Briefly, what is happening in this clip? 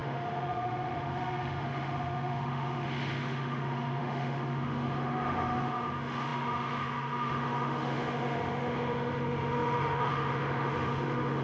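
Diesel freight locomotive running as it hauls a long freight train: a steady engine drone with several held whining tones that come and go.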